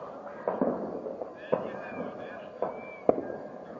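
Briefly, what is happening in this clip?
Distant fireworks and firecrackers going off across a town, a string of irregular bangs and pops from many directions, with celebratory gunshots from the hills among them.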